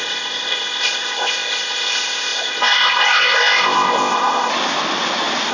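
A vehicle horn honks three times in quick succession about two and a half seconds in, the loudest sound here. It plays over a steady high-pitched background drone and is followed by a low rushing noise like passing traffic.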